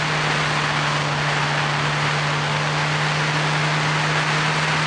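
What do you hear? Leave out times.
Motorcycle engine running at a steady cruising speed, a constant drone, under loud rushing wind noise on the microphone.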